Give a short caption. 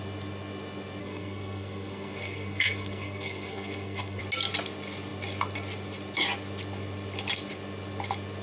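A spoon clinking and scraping lightly against the rice cooker's inner pot as margarine goes in with the rice, in a handful of scattered short clinks.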